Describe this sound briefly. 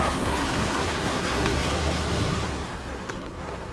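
Car driving.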